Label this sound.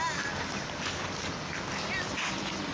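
footsteps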